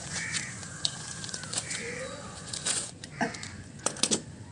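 Crows cawing a few times in the background, with scattered small clicks and rustles from salt and a plastic sachet being handled over a steel pot.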